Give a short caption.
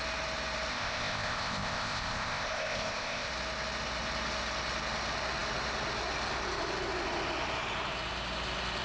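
Engine of a truck-mounted crane running steadily while the boom lifts a large sign.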